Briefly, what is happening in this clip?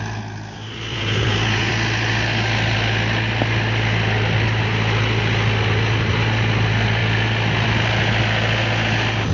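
Mahindra diesel tractor engine running steadily under load as it pulls a peanut seed drill, heard in several short takes cut together.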